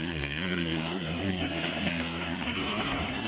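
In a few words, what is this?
dirt bike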